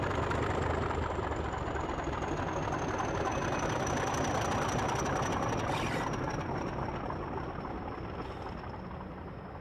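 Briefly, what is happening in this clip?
Heritage diesel train on the move.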